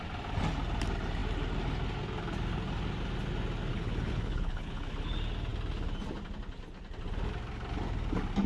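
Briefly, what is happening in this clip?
John Deere 5045D tractor's three-cylinder diesel engine running under load as its rear blade drags and levels loose soil.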